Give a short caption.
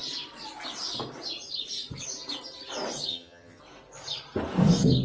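Many small birds chirping and twittering without pause. A few louder, deeper noises break in now and then.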